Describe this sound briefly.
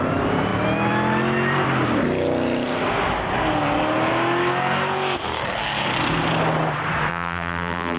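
Drift car's engine revving hard, its pitch climbing and dropping again and again with throttle and gear changes.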